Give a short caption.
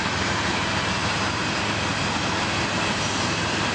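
Freight train of covered hopper cars rolling past: a steady rush of steel wheels on rail.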